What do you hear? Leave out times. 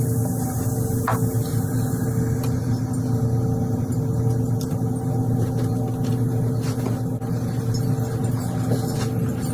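Steady low machine hum.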